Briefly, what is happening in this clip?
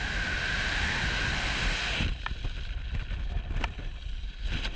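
Wind rushing over the camera microphone while descending under a parachute.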